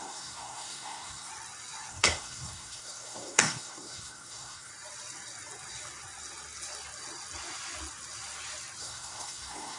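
Pot of tinolang manok simmering on a gas burner, a steady hiss. A metal ladle stirs the broth and knocks sharply twice against the aluminium pot, about two and a half and three and a half seconds in.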